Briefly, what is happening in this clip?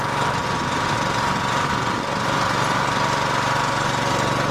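Small gasoline engine on a towable backhoe running steadily at an even speed, with a constant whine over the engine note.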